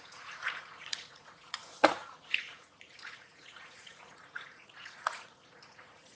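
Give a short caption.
Small wet clicks, crackles and rustles, coming at irregular moments, from hands picking through a wet pile of small fish, shrimp and snails spread on a plastic sheet.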